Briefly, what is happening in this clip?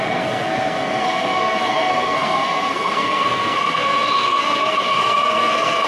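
JR Kyushu 813 series electric train pulling away and gathering speed. Its motor whine sets in with steady tones.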